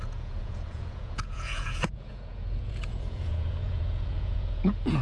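Diesel locomotive of an approaching freight train, heard as a low, steady engine rumble that grows louder about halfway through. A short hiss sounds about one and a half seconds in.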